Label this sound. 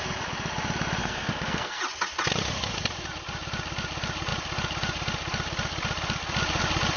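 motorcycle engine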